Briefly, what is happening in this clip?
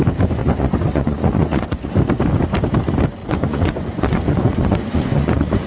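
Heavy wind buffeting the microphone over the rumble of the moving starting-gate vehicle, with the hoofbeats of a trotter pulling a sulky alongside coming through as irregular knocks.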